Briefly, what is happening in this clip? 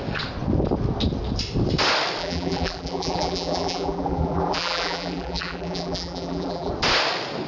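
Two 1911 .45 ACP pistols fired one in each hand.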